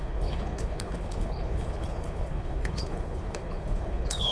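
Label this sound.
bird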